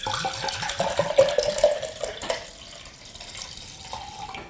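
Rice milk poured from a bottle into a plastic blender jar, splashing and gurgling as it fills. The pour is loudest in the first half, goes softer, and stops shortly before the end.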